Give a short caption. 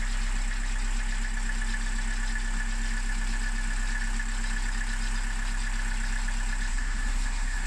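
BMC 2.2 four-cylinder marine diesel engine idling steadily, heard close up.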